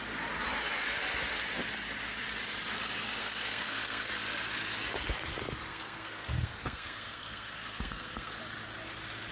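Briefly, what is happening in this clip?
Battery-powered flex-track toy train running on plastic flexible track, its small electric motor giving a steady hum and whir.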